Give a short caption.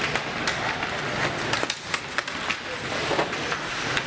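Ice hockey play in a rink: skate blades scraping the ice and many sharp, irregular clacks of sticks on the puck, over a steady rink din.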